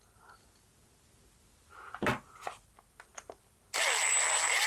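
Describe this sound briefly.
Cordless power driver running in a 10 mm bolt, in two runs.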